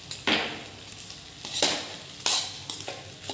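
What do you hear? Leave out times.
Steel spoon stirring potato-and-pea masala in a hot pan, with a soft steady sizzle.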